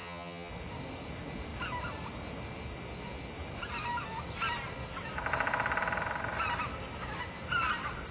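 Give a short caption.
Wild birds calling over a steady, high insect drone.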